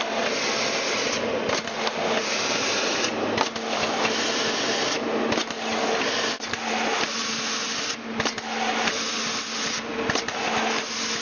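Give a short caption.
HM Systems wrap-around and front labelling machine running: conveyor belt and label applicators make a steady mechanical noise as packs pass through.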